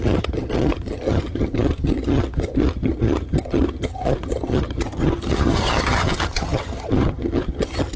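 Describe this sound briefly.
Close-miked crunching and chewing of shaved ice, a dense, rapid run of crisp crunches.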